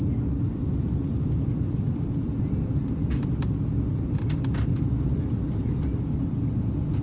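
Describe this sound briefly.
Steady low rumble of engine and airflow noise in the cabin of an Airbus A340-600 climbing out after take-off, its four Rolls-Royce Trent 500 engines at climb power.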